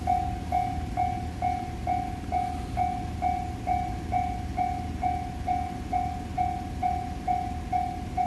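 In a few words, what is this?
crossing bell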